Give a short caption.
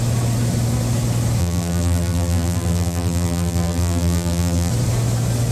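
Light airplane's engine and propeller running steadily in flight: one constant low hum over an even rushing noise.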